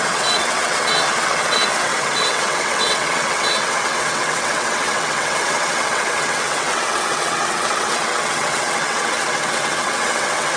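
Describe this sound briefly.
Four-row combine harvester's engine running steadily.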